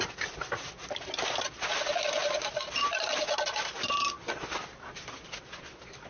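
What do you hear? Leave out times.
Thick cream squeezed and poured from a small carton into a glass blender jar.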